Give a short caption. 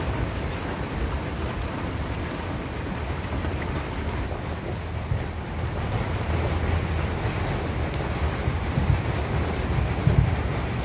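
Steady rain falling on wet ground and foliage, with scattered sharp taps of individual drops.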